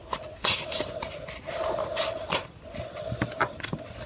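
Pokémon trading cards being handled and moved through a stack, giving several sharp card snaps and flicks, over a faint steady hum.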